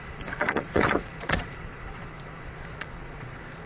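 Several quick knocks and thuds on a wooden boat's hull, bunched between about half a second and one and a half seconds in, as a fish is worked out of a gill net. A low steady hum runs underneath.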